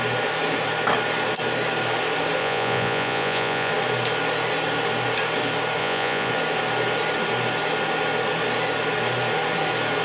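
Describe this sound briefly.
Steady low room hum under a few light metallic clicks and taps from handling aluminium extrusion, a steel bracket and bolts.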